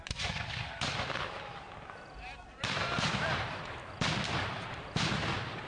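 Black-powder muskets firing in a ragged string of sharp shots, roughly a second apart, each trailing off in a rolling echo; the loudest report comes about halfway through.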